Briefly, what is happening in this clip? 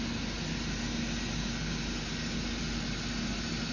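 CNC lathe machining a part behind its closed door, with coolant spraying against the window: a steady running noise with a held tone.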